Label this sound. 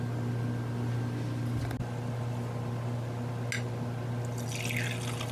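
pouring liquid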